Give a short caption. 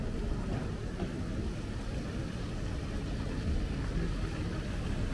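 Steady rushing city street ambience.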